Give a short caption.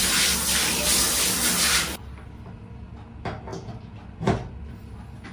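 Hand-held shower running, a steady hiss of water spray hitting the floor and walls of a small shower booth.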